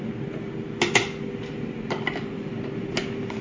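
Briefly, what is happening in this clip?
A steady hum from a kitchen appliance motor or fan, holding one constant mid-pitched tone, with a few light knocks and clinks of kitchenware.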